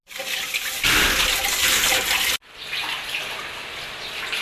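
Running water, a loud, even rush starting about a second in and lasting about a second and a half, between quieter stretches of kitchen noise cut short by edits.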